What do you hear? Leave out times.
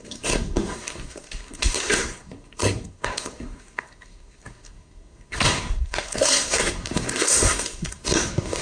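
Hands kneading and squeezing a thick slime mixed with clay, making irregular sticky crackles, pops and squelches.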